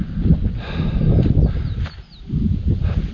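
Wind buffeting the microphone on an exposed hilltop, a gusting low rumble, with a few faint high bird chirps around the middle.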